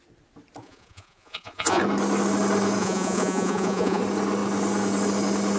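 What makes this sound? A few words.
electric drill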